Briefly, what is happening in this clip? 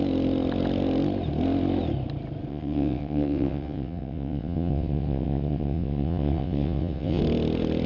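Enduro dirt-bike engine ridden hard over a rough trail, revving up and down with the throttle and gear changes.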